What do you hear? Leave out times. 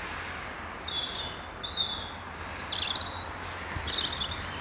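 Small birds chirping, a handful of short high calls, over a steady outdoor background hiss with a low hum underneath.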